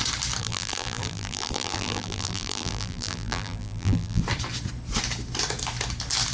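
Crinkling and tearing of a trading-card pack's foil wrapper as it is ripped open, with cards rustling in the hands. There is a dull thump about four seconds in.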